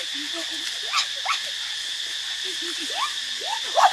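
Steady high drone of insects, with scattered short pitched calls that glide up or down.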